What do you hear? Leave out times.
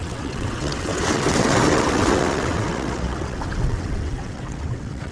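Small waves washing and splashing against the boulders of a rocky shoreline, with some wind on the microphone.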